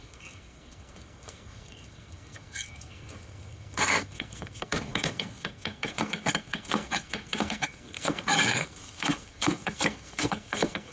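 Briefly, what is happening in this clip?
Knife cutting on a cutting board.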